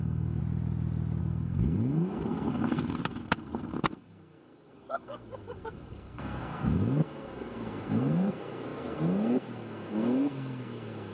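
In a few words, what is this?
car engine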